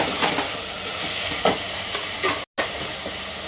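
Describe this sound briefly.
Chopped tomatoes, whole spices and ginger-garlic paste sizzling in hot oil in an aluminium pressure cooker, with a wooden spoon scraping through them as they are stirred.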